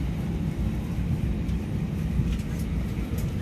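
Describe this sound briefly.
Steady low cabin rumble inside an Airbus A320.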